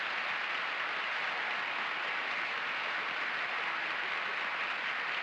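Studio audience applauding, a steady round of clapping.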